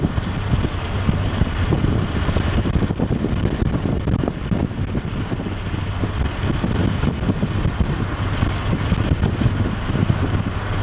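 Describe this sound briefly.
Inside a moving Honda Civic: a steady low engine drone with road and wind noise at cruising speed.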